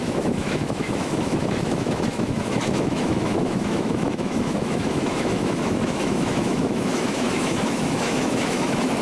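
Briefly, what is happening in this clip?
Steady running noise of a train pulled by a small steam locomotive, heard from an open passenger wagon: wheels on the rails, with scattered faint knocks.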